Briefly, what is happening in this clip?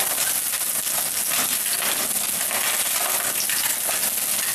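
Sea bream fillets frying skin-side down in hot olive oil in a frying pan: a steady sizzle with dense crackling as the skin crisps.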